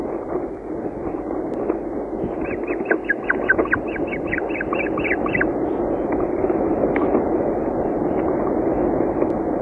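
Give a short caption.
Falcon chick begging while being fed: two runs of rapid, short high chirps over a steady low hum.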